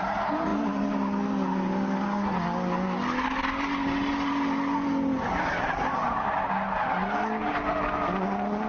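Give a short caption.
Nissan 350Z drifting, heard from inside the cabin: the engine is held at high revs that keep rising and dropping while the tyres squeal and skid without let-up, smoking the tyres.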